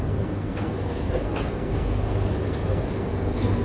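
Steady low hum and hiss of room background noise, with a few faint knocks in the first two seconds.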